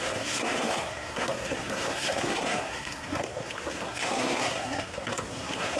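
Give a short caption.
Water being bailed from a shallow muddy pond with a metal pot.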